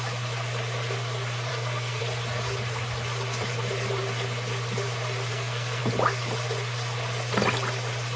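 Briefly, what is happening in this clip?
Snapping turtle biting at and gulping a smelt in shallow water.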